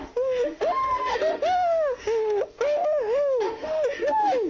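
A girl crying and wailing loudly in high-pitched cries, one arching up-and-down cry after another.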